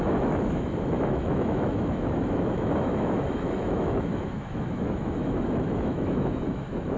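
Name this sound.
car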